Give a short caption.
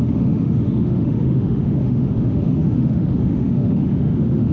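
Steady low drone inside the cabin of a Mercedes-AMG S63 Coupe held at its top speed of about 309 km/h: the 5.5-litre biturbo V8 running flat out under wind and tyre noise, with no gear changes or rises in pitch.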